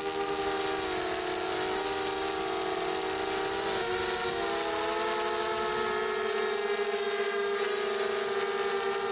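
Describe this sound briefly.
ZMR250 mini quadcopter's brushless motors and propellers whining in flight, heard from the onboard camera.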